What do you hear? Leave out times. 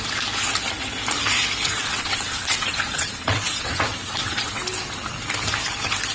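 Chicken in oily masala sizzling and bubbling in a kadai while a silicone spatula stirs it.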